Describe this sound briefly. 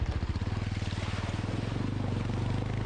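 Motorcycle engine running while riding over a sandy, stony track, its note rising and falling a few times with changes of speed. A steady hiss of tyre and road noise runs under it.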